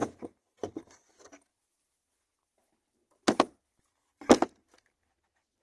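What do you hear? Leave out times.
Shoes and slippers being handled and set down on a wooden surface.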